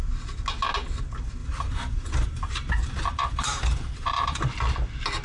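Small pry bar levering at the crankcase cover of a Briggs & Stratton 550EX engine: scattered metal clicks, knocks and short squeaks as the cover, held by the bent crankshaft, resists coming off.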